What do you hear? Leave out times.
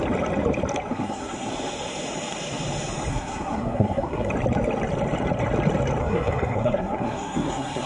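A scuba diver breathing through a regulator underwater.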